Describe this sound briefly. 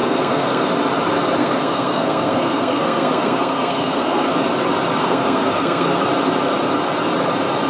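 Pink noise test signal played through a full-range PA loudspeaker.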